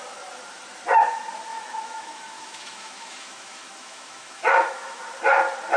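Dog barking: a single bark about a second in, then three quick barks near the end. A faint steady tone lingers for a couple of seconds after the first bark.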